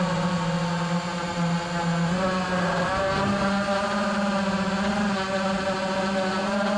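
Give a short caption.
iFlight Titan DC5 5-inch FPV quadcopter's brushless motors and propellers whining as it flies, heard through the drone's own onboard recorder.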